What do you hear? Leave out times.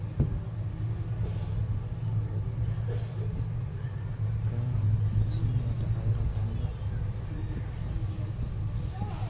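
A steady low hum of background noise.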